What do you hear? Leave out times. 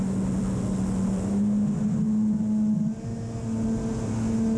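Engine of a Sebart 2.2 RC aerobatic airplane running in flight, its pitch shifting up and down as the throttle changes.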